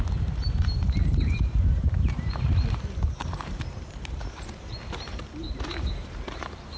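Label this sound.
outdoor ambience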